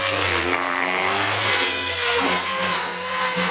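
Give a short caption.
Radio-controlled Goblin 700 helicopter with a three-blade main rotor in flight. Its whine and rotor noise sweep up and down in pitch as it manoeuvres and passes.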